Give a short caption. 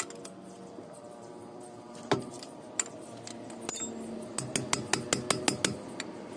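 Steel wrench clicking on a nut at the truck's steering knuckle: a few scattered sharp metallic clicks.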